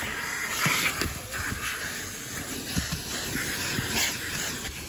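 Car-wash vacuum hose sucking air over car floor carpet, a steady rushing hiss with a few short knocks.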